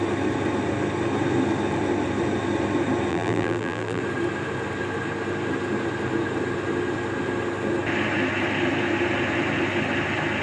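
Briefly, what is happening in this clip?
A homemade metal lathe running under power, its open train of change gears meshing with a steady whirring rattle. The tone shifts abruptly several times.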